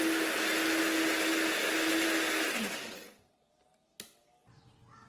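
Countertop blender running, puréeing chopped pandan leaves with water, with a steady hum under the motor noise. About three seconds in the motor is switched off and winds down, falling in pitch to a stop, and a second later there is one sharp click.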